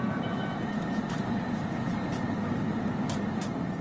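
Steady running noise of an E5-series Shinkansen at speed, heard from inside the passenger cabin: an even low rumble with a few faint ticks.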